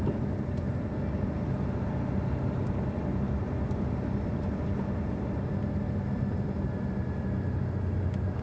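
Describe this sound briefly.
Detroit Diesel Series 60 inline-six diesel of a 2002 MCI D4000 transit coach idling steadily.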